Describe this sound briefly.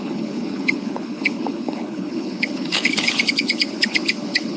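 Mexican speckled bobwhite quail giving sharp, high-pitched alarm chirps: a few single notes.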